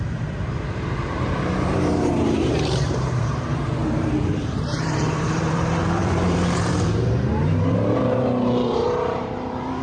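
Cars and trucks driving past one after another with engines revving and accelerating, loudest about two and a half seconds in and again around seven and a half to eight and a half seconds in.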